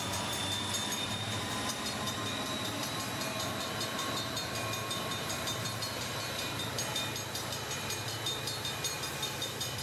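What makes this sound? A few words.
freight train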